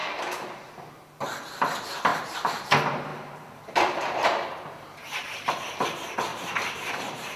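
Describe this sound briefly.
White chalk drawn hard across a blackboard in fast, looping strokes: an irregular run of scratchy swipes and sharp taps.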